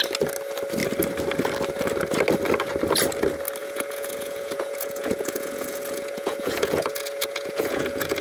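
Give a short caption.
Scattered small clicks, taps and rustles of hands working nuts onto the metal studs of a convertible top's rear rail.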